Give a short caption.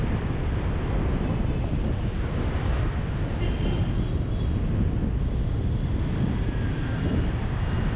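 Busy city street traffic heard from a vehicle driving through it: a steady rumble of engines, tyres and wind, with a few faint short high tones scattered through it.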